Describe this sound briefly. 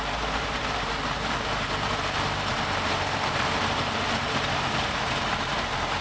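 1930 Ford Model A pickup's four-cylinder flathead engine running steadily while driving, heard from inside the cab. It is very noisy because the carburetor has no air cleaner, and the engine is mixed with road and wind noise.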